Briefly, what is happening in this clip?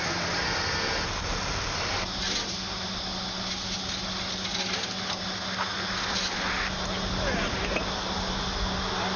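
Steady outdoor location sound under news footage: an even hiss and low hum with faint, indistinct voices.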